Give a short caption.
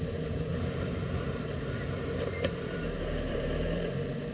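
Supercharged BMW E46 M3's S54 straight-six engine running at low revs, its pitch stepping up and down now and then.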